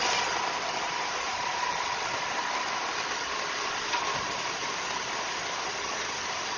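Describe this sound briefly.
Large band sawmill running steadily, a loud even rushing noise with a faint steady whine.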